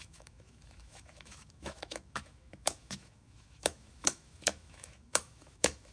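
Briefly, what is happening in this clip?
Thick fluffy slime being kneaded and poked by hand, popping and crackling as trapped air bursts out.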